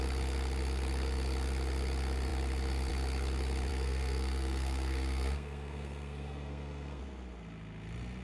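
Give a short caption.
Mait Baby compact drill rig's engine running steadily and loudly.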